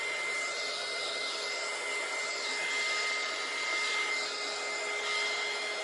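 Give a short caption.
Small craft heat gun switching on and running steadily, blowing hot air to speed the drying of freshly painted rocks: an even rush of air with a constant motor whine.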